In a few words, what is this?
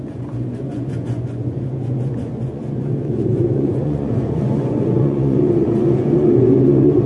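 rumble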